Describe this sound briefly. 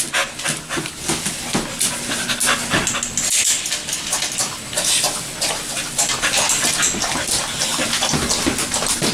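Keeshond dogs panting in wire kennel cages, with many short clicks and rattles and a steady hum underneath.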